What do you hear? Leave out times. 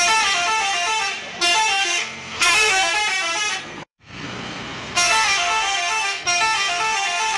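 Telolet multi-tone bus horns playing quick stepping tunes, one loud burst after another.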